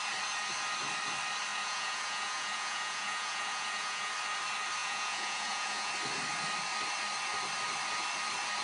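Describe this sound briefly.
Electric heat gun running steadily: an even rush of blown air with a faint, steady motor whine, as it is fanned over a plastic helmet shell to heat it.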